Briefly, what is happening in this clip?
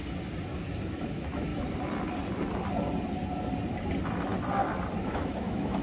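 A steam-hauled train of passenger coaches rolling past on the track: a steady rumble of wheels on rail.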